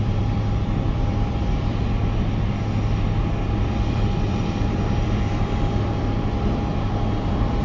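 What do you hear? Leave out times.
Steady airport apron noise.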